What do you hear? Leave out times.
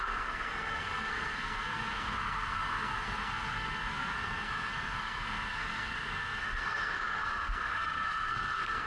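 Wind rushing over the camera microphone during a descent under an open parachute canopy.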